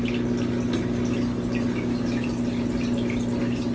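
Aquarium filter running: water trickling and dripping in a patter of small ticks, over a steady low hum.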